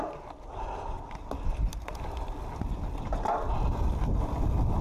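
Mountain bike rolling fast down a dirt trail: tyres running over packed dirt and leaves, with sharp clicks and knocks from the bike's chain and frame over bumps, the loudest about three and a half seconds in. A low rumble of wind on the helmet microphone builds over the last couple of seconds as speed picks up.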